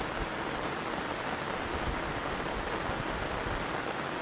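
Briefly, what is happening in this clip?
Heavy rain falling steadily, a dense even hiss.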